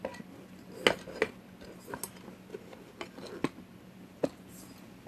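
Scattered light clicks and taps of a KEF egg speaker's aluminium shell being handled and fitted down over its driver assembly, with a sharper pair of knocks a little over half a second in.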